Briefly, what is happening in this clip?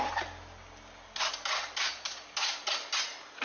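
Chef's knife scoring the flesh of a halved, peeled eggplant held in the hand: a run of quick, crisp little cuts.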